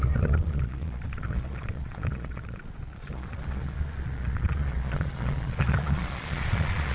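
Toyota Tacoma pickup driving slowly over a rutted dirt trail: a steady low rumble of engine and tyres, with scattered clicks and knocks from gravel and the body jolting over bumps, one loud knock at the very start. Near the end a hiss rises as the tyres run into a muddy puddle.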